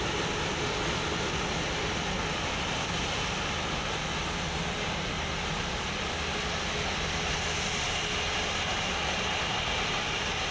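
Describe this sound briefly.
Rolls-Royce Trent XWB turbofans of an Airbus A350-900 running at low thrust as the airliner rolls slowly after landing: a steady jet whine and rush.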